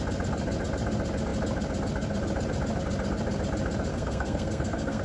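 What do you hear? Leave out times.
A blacksmith's self-contained pneumatic power hammer running at idle with a steady mechanical chugging.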